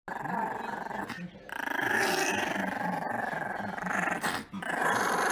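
Small white fluffy dog growling in one long, rough, continuous growl, with a few short breaks for breath.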